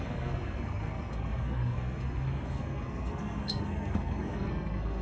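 Steady low rumble of vehicle engines and traffic, with a single sharp click about three and a half seconds in.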